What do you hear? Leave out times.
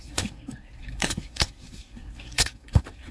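Hand staple gun (tacker) firing staples through a plastic corrugated sheet into a wooden shoji frame: a series of sharp snaps at irregular intervals, about a dozen strong ones with softer clicks between.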